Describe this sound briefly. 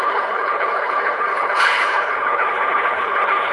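HO scale Alco RS1 model diesel locomotive's sound decoder playing a steady engine running sound through its small onboard speaker.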